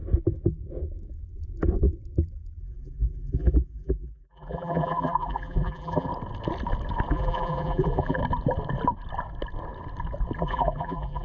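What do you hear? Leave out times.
Underwater sound picked up by a GoPro while snorkelling: muffled gurgling, bubbling and sloshing water with scattered clicks, changing abruptly at several cuts.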